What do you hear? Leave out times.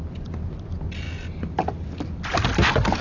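Splashing and knocks of a hooked smallmouth bass being fought to the side of a bass boat.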